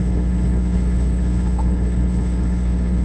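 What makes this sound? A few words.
mains hum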